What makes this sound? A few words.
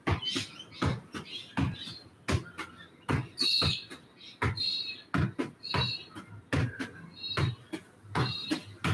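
football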